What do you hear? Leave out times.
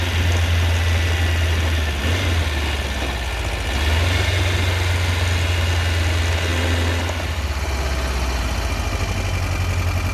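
The air-cooled 2007cc flat-four of a 1973 VW Beetle 1303S on Weber 48 IDA carburettors, running under way and heard close up from inside the engine bay.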